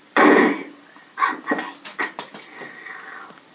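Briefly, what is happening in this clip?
Whispering and indistinct, breathy speech.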